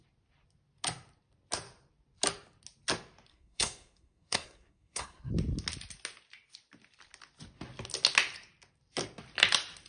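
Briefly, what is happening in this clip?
Glossy slime being kneaded, pressed and stretched by hand.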